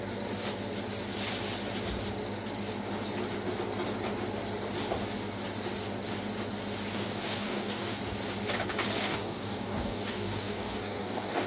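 Steady low electrical hum, with faint rustling and a couple of light knocks.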